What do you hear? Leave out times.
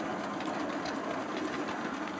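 7¼-inch gauge live-steam locomotive pulling away and running along the track.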